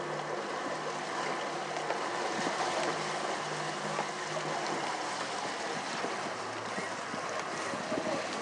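Water rushing and splashing along the hull of a 22 ft Cobia boat under way, with wind, over the low steady hum of its 150 hp Yamaha outboard, which drops lower and fainter about halfway through.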